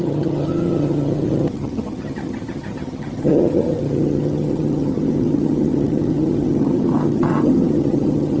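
Motorcycle engine running at a steady pitch under way, its note shifting about two seconds in, with a brief loud rising sound about three and a half seconds in.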